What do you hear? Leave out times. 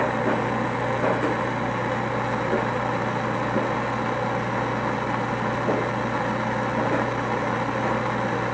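Handheld gas torch burning with a steady rushing hiss, with faint small ticks now and then.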